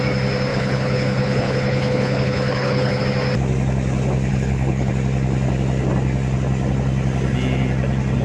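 Boat engine running with a steady low drone, heard from on board the small wooden motorboat. A steady whine joins from about half a second to three and a half seconds in.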